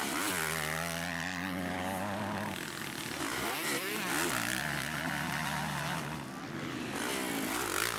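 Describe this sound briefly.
Motocross motorcycle engines racing past, revving hard and easing off so the pitch climbs and drops over and over as riders work the throttle and shift gears.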